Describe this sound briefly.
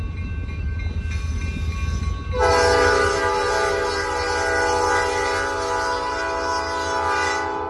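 Diesel locomotive horn of a Great Lakes Central Railroad freight sounding three blasts for a grade crossing.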